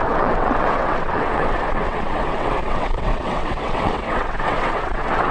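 Fast-flowing mountain creek water rushing loudly and steadily.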